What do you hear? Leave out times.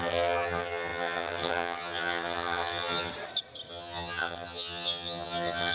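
Live game sound in a gym: a basketball bouncing on the hardwood court, sneakers squeaking as players cut, and indistinct voices of players and spectators echoing in the hall.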